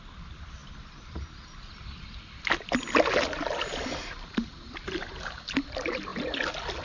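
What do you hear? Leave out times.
Kayak paddle strokes splashing and dripping water.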